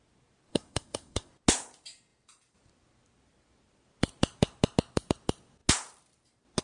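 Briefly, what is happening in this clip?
Hard, glassy sugar coating of apple tanghulu (candied mini apples) being tapped, giving quick clusters of sharp clicks, several strokes at a time with short pauses between. The crisp click shows the syrup has set into a hard candy shell rather than staying sticky.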